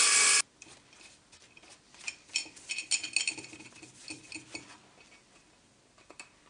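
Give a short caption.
A brief crackle of arc welding.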